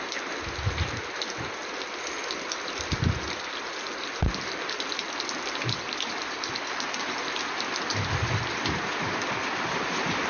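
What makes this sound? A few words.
rain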